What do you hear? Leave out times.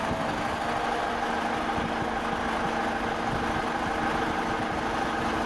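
Heavy engines running steadily on a construction site, a droning hum with several held tones, with faint occasional knocks.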